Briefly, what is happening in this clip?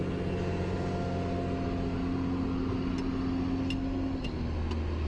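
Farm tractor diesel engines running under load while pushing and packing chopped maize silage, a loud steady drone whose pitch shifts with the work.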